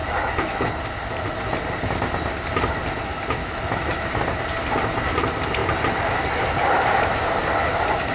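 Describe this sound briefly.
Electric commuter train running along the track, heard from inside the front car: a steady rumble with irregular clacks as the wheels pass over rail joints.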